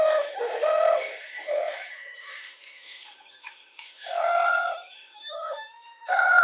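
Dogs in shelter kennels barking and yelping, about eight short calls with gaps between them.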